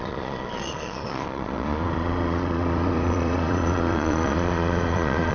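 Honda CBF125's single-cylinder 125cc engine running under way, growing louder about two seconds in as the bike pulls away through a roundabout, with wind rushing over the helmet microphone.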